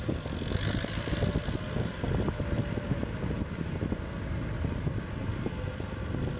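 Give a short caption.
Kubota 6040 tractor's diesel engine running steadily as it pulls its implement through a flooded, muddy field.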